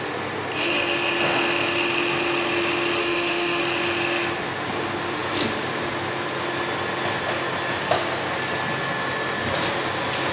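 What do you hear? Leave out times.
Arburg injection moulding machine running: a steady hum from its electric motor and hydraulic pump, with a held whine.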